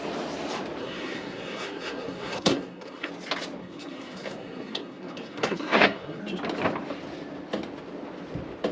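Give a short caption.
Handling noises from fitting a self-adhesive foam floor mat: backing paper rustling and peeling, with scattered clicks and knocks as the mat is pressed and worked into place.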